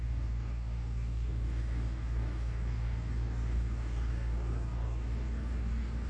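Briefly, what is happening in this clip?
Mister Softee ice cream truck's engine idling with a steady low hum, heard up close beside the truck.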